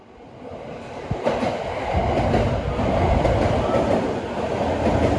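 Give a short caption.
A train running on rails.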